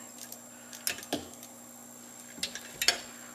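A few faint clicks and taps as multimeter probes and stripped wire ends are handled, over a steady low electrical hum.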